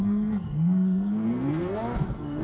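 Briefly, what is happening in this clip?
Ferrari 458 Speciale's naturally aspirated V8 accelerating ahead, heard from inside a following car: the engine note climbs in several runs and dips between them.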